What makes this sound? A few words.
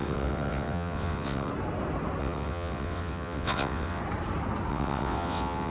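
fuel pump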